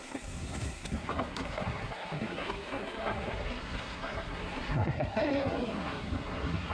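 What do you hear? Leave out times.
Wind buffeting the microphone over the rattle of a mountain bike riding down a loose, dusty trail.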